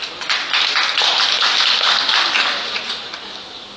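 A quick, irregular flurry of sharp clicks and taps that builds about a second in and fades out by about three seconds.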